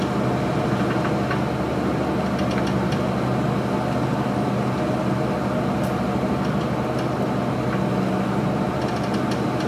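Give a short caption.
Steady hum of an engine running at idle, even and unchanging, with a few faint ticks now and then.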